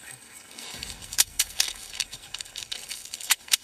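A few sharp slaps in two quick groups, three about one and a half seconds in and two more near the end, over a low rumble.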